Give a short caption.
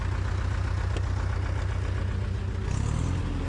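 Zetor 4011 tractor's four-cylinder diesel engine running steadily as the tractor drives along.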